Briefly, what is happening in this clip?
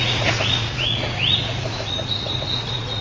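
Woodland birds singing: a high trill held on one pitch through most of the stretch, with a run of about five swooping notes early on. Faint footstep ticks on a gravel path underneath.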